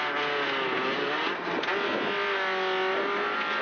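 Renault Clio V1600 rally car's 1.6-litre engine running hard, heard from inside the cabin. The engine note dips briefly near the start and again about one and a half seconds in, then holds steady.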